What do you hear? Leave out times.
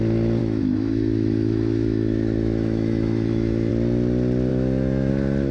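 Regulmoto Seven Medalist 150e pit bike's single-cylinder four-stroke engine running under way.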